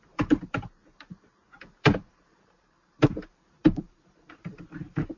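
Irregular clicks of a computer keyboard and mouse, about a dozen short taps spread unevenly.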